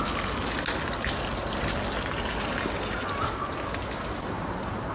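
Water from a garden hose pouring and splashing onto loose soil, a steady wash of sound. One sharp click about a second in.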